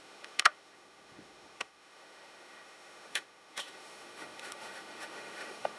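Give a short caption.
Handling noise from a handheld camera being turned around: a handful of short sharp clicks and knocks.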